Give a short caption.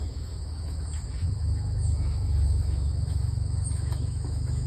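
Hands working soil around basil seedlings in a wooden planter box: a few scattered soft knocks and rustles. Beneath them run a faint steady high chirring and a low rumble.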